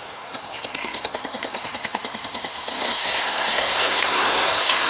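Radio-control model airplane making a close, low pass: its motor and propeller whine swells to its loudest about three to four seconds in, bends in pitch and then fades. A rapid, even ticking runs underneath throughout.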